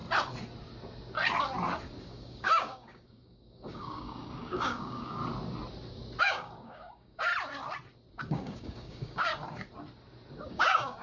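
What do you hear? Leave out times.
A dog barking in short, sharp barks, about a dozen spread out with uneven gaps, with low growling between them.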